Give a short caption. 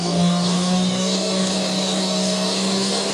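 Turbocharged diesel pulling tractor running hard under load.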